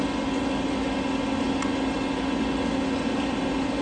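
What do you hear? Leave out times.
Steady machinery hum: a continuous drone with one strong low tone and fainter steady tones above it, unchanging throughout.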